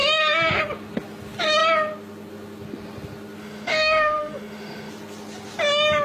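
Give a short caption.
White cockatoo mimicking a cat's meow: a faint meow.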